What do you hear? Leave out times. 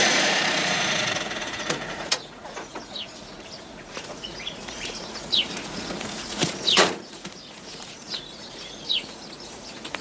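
Small delivery pickup truck's engine running as it pulls up.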